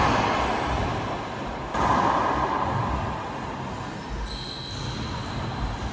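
Racquetball rally: the hollow rubber ball smacking off racquets and walls, with two loud hits, one at the start and another about one and a half seconds in, each ringing out in the enclosed court, and lighter thuds between.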